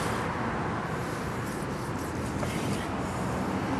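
A long slicing knife drawn quietly through grilled flank steak on a wooden cutting board, cutting it across the grain, over a steady background hum.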